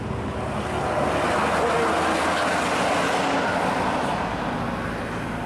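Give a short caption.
Large tour coach passing on a road.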